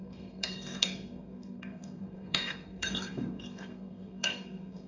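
Metal spoon stirring thick, sticky oat batter in a glass mixing bowl, knocking and clinking against the glass about five times, each a sharp clink with a brief ring.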